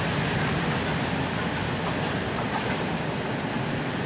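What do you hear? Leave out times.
Empty freight wagons rolling past at speed: a steady rumble of wheels on rail with light clicking from the rail joints, slowly fading.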